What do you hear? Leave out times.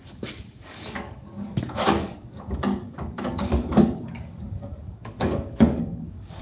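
Irregular knocks, clatters and scrapes of an Ingersoll garden tractor's hood being handled and worked back into place on the tractor.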